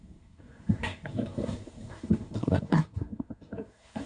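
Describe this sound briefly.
Handling noises: scattered knocks, clicks and rubbing as things are moved about on a grooming table.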